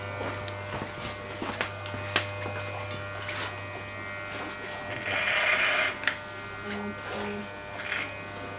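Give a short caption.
Corded electric hair clippers buzzing steadily and faintly as they trim a beard and the hair at the neck.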